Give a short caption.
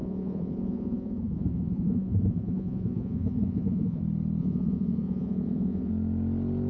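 Aprilia RS660's 659 cc parallel-twin engine through a Mivv Delta Race exhaust, ridden along a winding road: the engine note climbs under throttle and falls away again several times as the bike accelerates out of bends and slows into the next.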